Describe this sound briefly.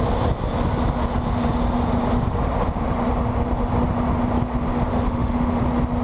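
Volvo FMX 460's 13-litre straight-six diesel running loudly through a broken, straight-through exhaust stack as the truck drives, a steady drone.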